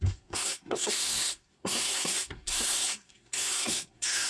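Aerosol spray can hissed in about six short bursts, each roughly half a second long, over the battery terminals and cable lugs as a final clean.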